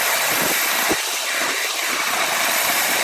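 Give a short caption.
Large horizontal band sawmill running, its blade sawing lengthwise through a huge log.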